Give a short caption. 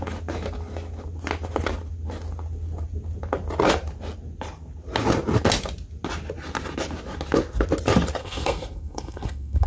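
Clear adhesive tape being peeled and torn off a cardboard packaging insert, in irregular short rips and scratchy rasps with a few sharper snaps, as cords are freed from the board.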